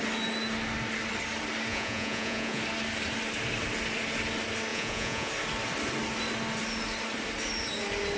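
Machinery in a waste-paper baling plant running steadily: an even rushing noise with a constant low hum, and a second steady tone joining about seven and a half seconds in.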